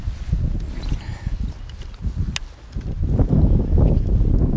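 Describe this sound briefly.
Wind rumbling on a head-mounted action camera's microphone, mixed with clothing and grass rustling as the wearer gets up and moves along a bank.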